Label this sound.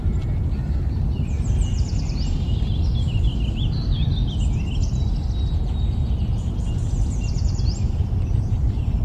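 birds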